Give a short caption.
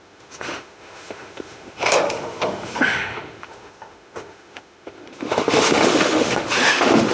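A duvet and a plastic cover rustling and swishing as they are pulled off a moped. It comes in bursts.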